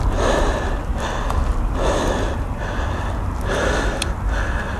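A man panting hard, out of breath from pedalling a heavy e-bike: quick, loud breaths in and out, one after another. A steady low rumble runs underneath.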